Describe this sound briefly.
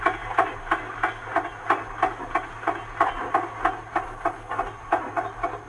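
Steam-hauled freight train working slowly.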